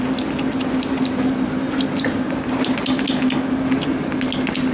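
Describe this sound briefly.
A hedgehog chewing pieces of croissant.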